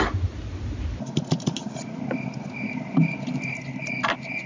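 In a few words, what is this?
cricket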